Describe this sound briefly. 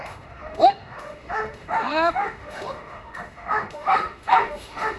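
Dogs barking and yipping in short, repeated calls.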